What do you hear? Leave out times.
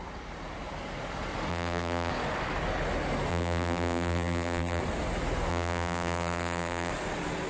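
Class 166 Turbo diesel multiple unit passing through at speed.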